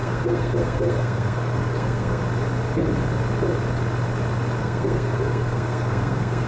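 Steady low hum of background noise, with a few faint soft sounds and a single click about three seconds in.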